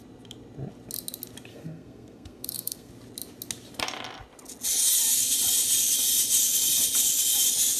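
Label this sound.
wind-up toy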